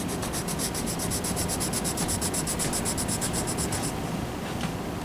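Colored pencil scratching on paper in quick back-and-forth shading strokes, about eight a second, stopping about three and a half seconds in; a couple of light ticks follow.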